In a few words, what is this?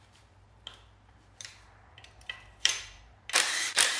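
impact driver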